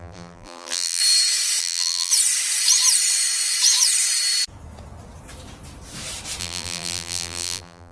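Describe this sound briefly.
DeWalt biscuit joiner cutting biscuit slots in pine boards.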